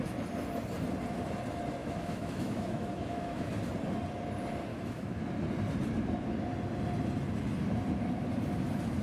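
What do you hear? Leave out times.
Double-stack intermodal freight train's well cars rolling past close by: a steady rumble and rattle of wheels on rail, with a thin steady squealing tone from the wheels over it.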